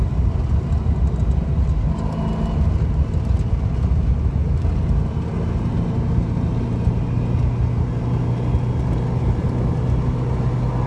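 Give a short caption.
Ferrari sports car's engine and road noise heard from inside the cabin while driving.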